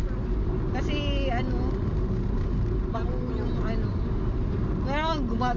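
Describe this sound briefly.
Steady low rumble of a car driving on a concrete road, heard from inside the cabin, with people talking over it throughout.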